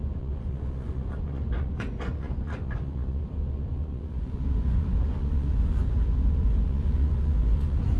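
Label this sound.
rumble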